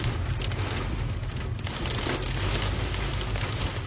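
Heavy hail pelting the car's roof and windshield, heard from inside the cabin: a dense, unbroken clatter of sharp hits over a low steady rumble.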